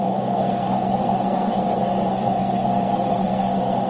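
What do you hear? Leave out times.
Freightliner truck's engine running steadily, heard inside the cab as a constant drone with a low hum that never changes in pitch or level.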